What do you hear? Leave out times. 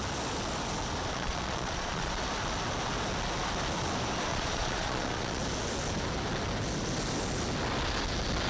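Gas turbines of a 1/5-scale RC Avro Vulcan heard from a camera mounted on the airframe: a steady rush of wind with thin, high turbine whines that shift in pitch. The sound grows louder as the model flies on.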